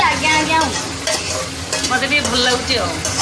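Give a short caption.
Metal spoon scraping chicken marinade out of a steel mixing bowl, with several sharp clinks of spoon on metal. Food sizzles in the hot pot below.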